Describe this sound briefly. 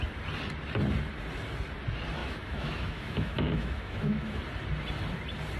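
Broom work on a porch floor: a few scattered knocks and thumps.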